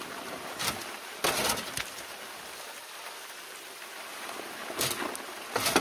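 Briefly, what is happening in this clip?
Shovelfuls of gravel and stones dropping onto a metal sluice box's grizzly screen, clattering and scraping in irregular clusters, over the steady run of water through the sluice.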